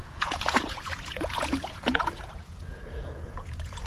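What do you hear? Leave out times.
A landed tarpon splashing and thrashing in shallow water at the bank, with irregular splashes and sloshing.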